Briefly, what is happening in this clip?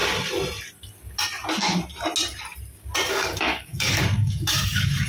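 Metal spatula scraping and clacking against a metal kadhai while stirring chicken and potato curry, in irregular strokes.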